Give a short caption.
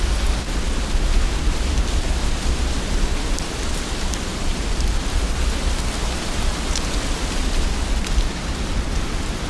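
Steady heavy rain falling, with scattered close drop ticks.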